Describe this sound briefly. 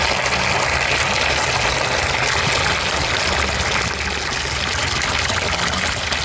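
Garden hose water spraying onto grass.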